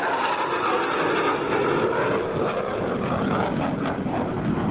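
F/A-18 Hornet's twin jet engines in afterburner, loud and steady as the jet flies off after its pass.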